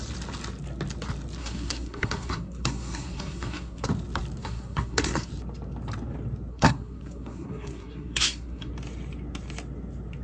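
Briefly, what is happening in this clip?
Handling a Buldak cup noodle.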